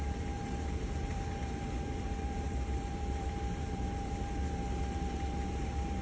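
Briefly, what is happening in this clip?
Boeing 777-300ER's GE90 jet engines at takeoff power.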